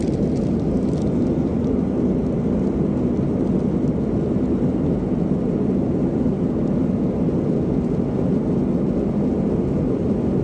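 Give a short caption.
Jet airliner cabin noise in flight: the steady, deep rush of engines and airflow heard from a window seat.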